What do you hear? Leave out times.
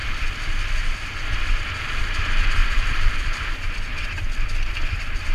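Propain Tyee enduro mountain bike rolling fast down a forest trail: a steady rumble and rattle with wind rushing over the helmet camera's microphone.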